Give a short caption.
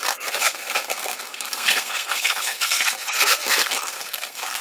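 260Q latex modelling balloons squeaking and rubbing against each other as they are twisted and bent into shape.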